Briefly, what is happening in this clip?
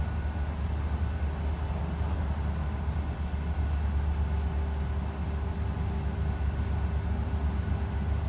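City bus running, heard from inside the passenger cabin: a steady low engine and road rumble with a faint steady whine.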